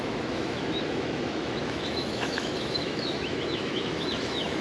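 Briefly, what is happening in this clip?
Steady outdoor rushing noise.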